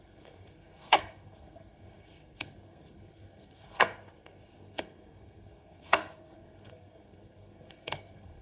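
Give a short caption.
A tarot deck being shuffled by hand.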